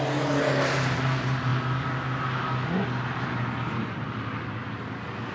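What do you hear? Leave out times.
Race car engines revving hard as several cars pass one after another. The engine pitch climbs, drops at each gear change and swells and fades as each car goes by.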